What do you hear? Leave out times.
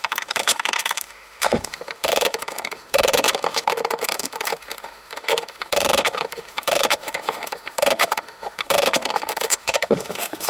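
Steel hand tools knocking and scraping in an axe head's eye, clearing out the remains of the old wooden handle: quick irregular clacks and scrapes, with short metallic rings here and there.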